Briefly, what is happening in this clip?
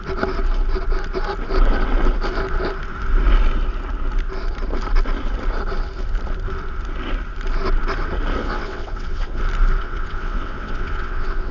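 Snowboard sliding over a snow-covered road while being towed on a rope: a continuous scraping hiss with a low rumble on the microphone and a steady hum underneath.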